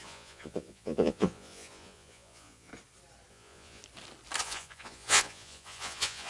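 Scattered clicks and knocks from fitting a switch box and its mounting arm in a utility vehicle's cab: a cluster of duller knocks about a second in, and sharper clicks near the end.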